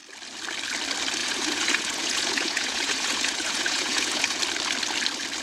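Water pouring from a stone lion-head fountain spout and splashing into the basin below: a steady, faint trickle that fades in over the first second.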